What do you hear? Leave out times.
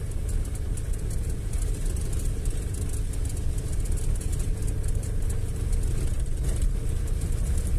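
Car engine and tyres heard from inside the cabin while driving slowly over a rutted, muddy, slushy dirt road: a steady low rumble.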